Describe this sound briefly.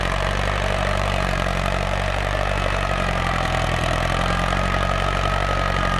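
Ford 6610 tractor's four-cylinder diesel engine running steadily under load as it pulls a disc harrow through dry soil.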